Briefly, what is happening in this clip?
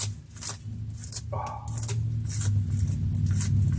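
Bearded dragon chewing a dubia roach.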